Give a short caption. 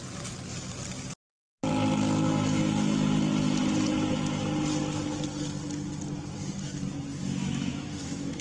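A motorcycle engine running steadily.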